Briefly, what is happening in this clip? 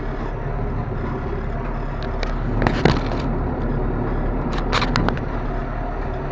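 A New Holland tractor's diesel engine running steadily while pulling a loaded manure trailer, heard from inside the cab.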